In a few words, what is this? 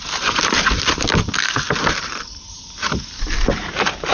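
footsteps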